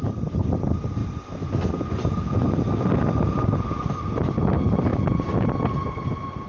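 ScotRail Class 158 diesel multiple unit passing close beneath the bridge: underfloor diesel engine and wheel rumble, with repeated sharp clicks of the wheels over the track and a steady high whine that slowly drops a little in pitch.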